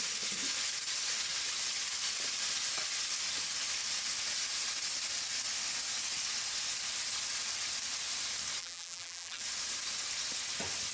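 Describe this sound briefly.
Diced chicken, onion and garlic sizzling in butter and a little water in a frying pan: a steady hiss that eases slightly.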